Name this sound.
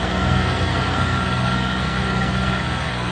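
tractor engine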